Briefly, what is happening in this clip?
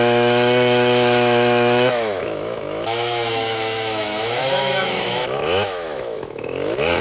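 Two-stroke chainsaw cutting into the trunk of a large tree.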